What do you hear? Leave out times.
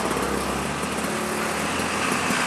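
A container semi-trailer truck fades as it drives away.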